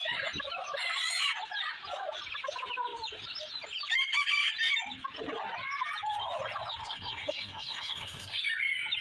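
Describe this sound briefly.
Chickens clucking and calling over one another, with a rooster crowing.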